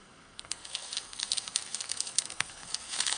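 Greaseproof paper rustling under a hand iron pressing Angelina fibres. It goes nearly quiet, then comes a run of scattered light ticks, and a louder crinkle of the paper near the end.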